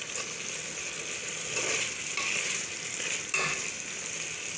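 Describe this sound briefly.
Shredded chicken being stirred into an ají amarillo base frying in a metal pot.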